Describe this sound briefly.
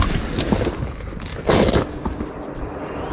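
Rustling and knocks as scuba gear is handled.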